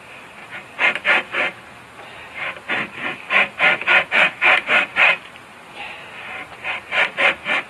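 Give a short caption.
Damp beaver hide being worked back and forth over the edge of a wooden 2x2 board.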